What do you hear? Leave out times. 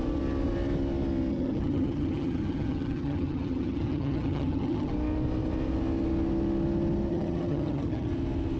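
Sport motorcycle engine running at steady riding revs, heard on board, its note drifting gently up and down with the throttle over a steady rush of wind and road noise.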